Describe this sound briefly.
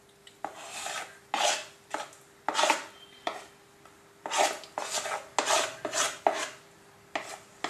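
A spoon scraping thick cake batter out of a plastic mixing bowl into a steel cake tin.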